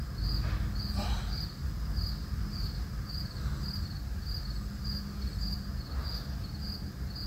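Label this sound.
cricket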